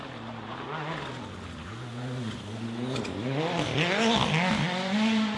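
Rally car engine coming closer and getting louder, its revs rising and dropping sharply several times as the driver works the throttle and gears through a bend.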